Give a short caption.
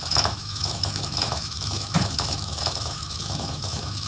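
Battery-powered interactive cat toy running.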